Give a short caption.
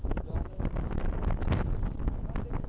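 Strong wind buffeting the microphone.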